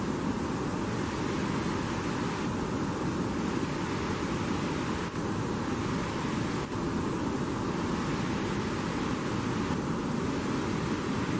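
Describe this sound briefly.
Steady rushing of water from the Iguaçu Falls and the white-water rapids below them, a dense even noise with no break.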